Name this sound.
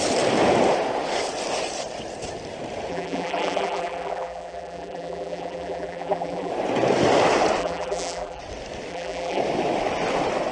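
sea waves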